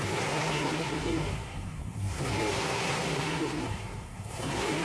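Ford pickup's 6.2-litre V8 being revved hard while parked, three surges in quick succession, each rising and falling in pitch, with brief drops back toward idle between them; the third starts near the end.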